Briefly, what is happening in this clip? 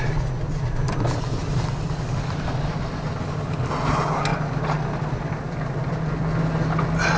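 Motorhome engine running steadily as it drives off slowly, heard from inside the cab.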